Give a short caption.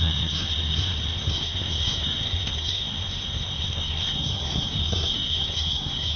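Night-time insect chorus: a steady high trill.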